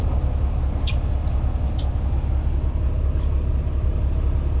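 Semi-truck engine idling, a steady low rumble heard from inside the cab, with a few faint light clicks over it.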